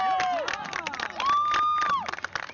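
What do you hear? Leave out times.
Several children shouting and screaming at once in high voices.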